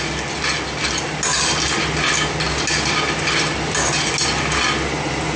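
A spoon stirring and scraping dry makhana (fox nuts) around a steel frying pan as they roast without oil or ghee, making irregular light scrapes and rattles over a steady low hum.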